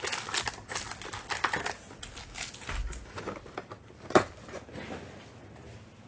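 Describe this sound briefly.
Foil trading-card packs crinkling and rustling as they are handled and lifted out of an opened cardboard box, in a few louder stretches with scattered clicks and taps.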